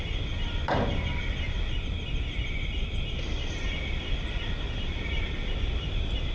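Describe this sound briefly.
Steady chorus of chirping insects.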